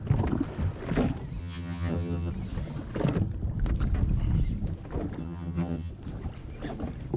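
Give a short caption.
Jet ski sitting on the open ocean: a steady low rumble with irregular knocks and slaps of water against the hull as the rider moves about and handles his fishing rod.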